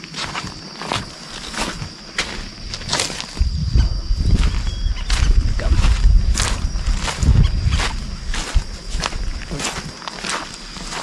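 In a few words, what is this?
footsteps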